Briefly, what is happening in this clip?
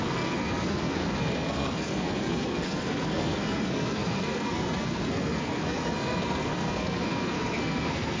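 Potato conveyors and grading line running loaded with potatoes: a steady mechanical noise of potatoes travelling along the belts and chains, with a faint steady whine above it.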